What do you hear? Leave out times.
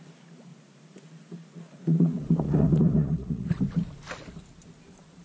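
Noise from a kayak on the water, coming in bursts.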